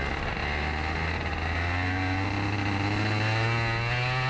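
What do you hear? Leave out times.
IAME KA100 100cc two-stroke kart engine under way, its note climbing steadily as the kart accelerates.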